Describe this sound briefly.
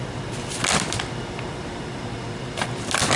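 Plastic cookie bag crinkling as it is handled and turned over.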